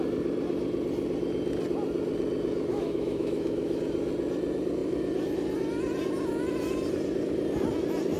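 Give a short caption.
Radio-controlled 1/14-scale tipper truck driving loaded up a dirt slope, its drive giving a steady pitched drone that wavers a little in pitch.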